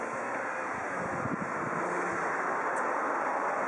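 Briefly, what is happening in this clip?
Wind buffeting an outdoor microphone over a steady rush of noise.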